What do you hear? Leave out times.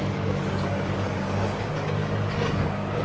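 Heavy machinery's engine running steadily on a demolition site, with a few faint knocks from the work.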